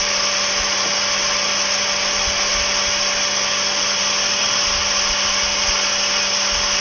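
Toom Hauswasserautomat electric garden pump running steadily after being switched on, a constant motor hum with a steady whine over it as it pumps water to fill the hose line.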